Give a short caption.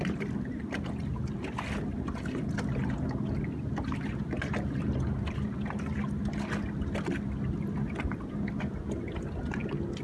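Water lapping against a boat's hull, with scattered small slaps and ticks over a steady low hum.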